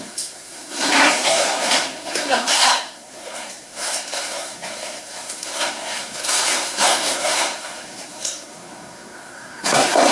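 Rustling and knocking as a boxed chocolate Easter egg's cardboard packaging is taken from a kitchen cupboard and opened, with a louder knock near the end.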